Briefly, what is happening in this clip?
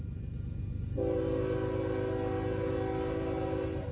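Union Pacific diesel locomotive sounding its multi-note horn as it approaches: a long blast, a short blast.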